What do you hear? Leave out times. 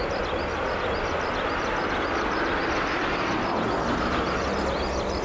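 Boeing 737-800's CFM56-7B turbofans running at low power as the airliner taxis after landing.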